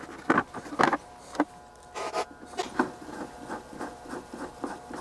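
Clicks and knocks of the Fluke 8000A multimeter's case being handled and seated on its chassis, then faint, fairly regular ticking from about two and a half seconds in as a screwdriver turns the screw in the back of the case.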